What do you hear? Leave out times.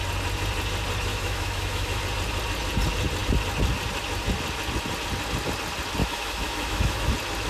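1962 Plymouth 361 V8 idling steadily while the distributor is twisted to adjust the ignition timing and smooth out the idle.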